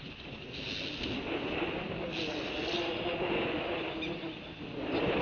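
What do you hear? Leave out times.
Bird chirps.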